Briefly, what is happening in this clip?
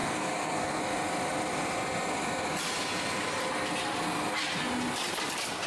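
Sheet-metal roll forming line running: a steady mechanical hum with several steady tones from the motor and forming rollers as steel sheet is formed into double cap ridge profile.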